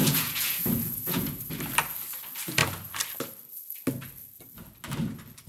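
Irregular knocks, thuds and rustling of someone moving about and handling objects on a table, as in rummaging.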